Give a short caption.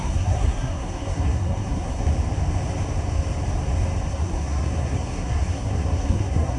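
Skoda Kodiaq driving along a road: steady low road noise from the tyres and engine, holding even with no changes in speed.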